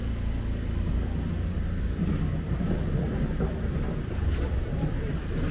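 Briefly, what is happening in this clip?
Steady low engine rumble from a diesel wheeled excavator and passing street traffic at a road-works site.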